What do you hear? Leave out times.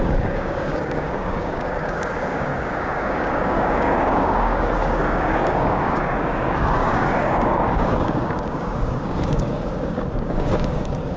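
Longboard wheels rolling over pavement and cycle-lane asphalt: a steady rolling rumble with small clicks over the joints.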